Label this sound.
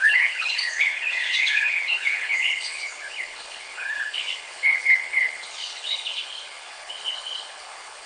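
bird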